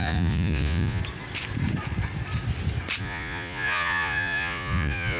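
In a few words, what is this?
rooster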